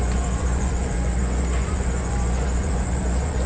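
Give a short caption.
Steady low electrical hum and hiss of room tone.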